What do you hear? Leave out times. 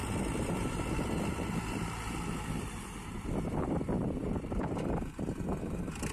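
Tractor engine running steadily under load while pulling a three-bottom moldboard plough through the soil.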